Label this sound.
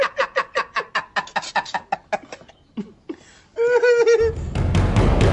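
laughter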